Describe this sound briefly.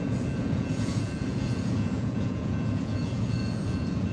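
Double-stack container freight train cars rolling past: a steady, even rumble of wheels on rail with thin high squeals from the wheels now and then.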